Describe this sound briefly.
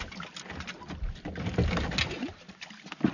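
Water splashing at the side of a boat, with irregular knocks and thumps on the deck and hull, as a hooked smallmouth bass is landed by hand.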